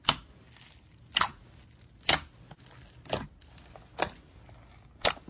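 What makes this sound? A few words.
slime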